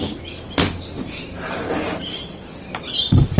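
A thick plastic bag of paydirt crinkles and rustles as it is handled, with a sharp click about half a second in. Near the end come several heavy thumps as the bag of dirt is set down on kitchen scales.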